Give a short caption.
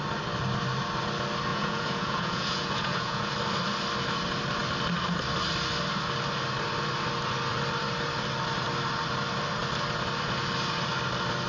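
Pressure washer running steadily, its engine droning under a constant hiss.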